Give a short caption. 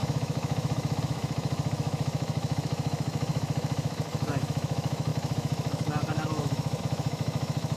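Suzuki Raider 150's single-cylinder four-stroke engine idling with a steady, even beat, on a bike that has an idling problem.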